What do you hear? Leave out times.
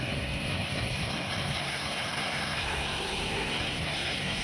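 Jet engines of a Boeing 747 flying test bed, one of them a Rolls-Royce Trent 1000 turbofan, running loud and steady on the ground with a high fan whine.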